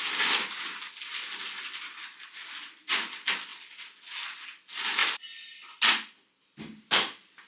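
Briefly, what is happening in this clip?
Rustling with scattered sharp clicks and knocks as belongings are handled in a small room.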